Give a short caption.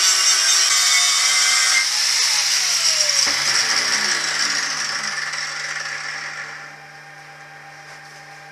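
Angle grinder grinding down a weld bead on a steel box.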